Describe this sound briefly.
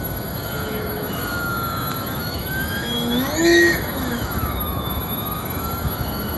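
Electric RC model airplane flying overhead.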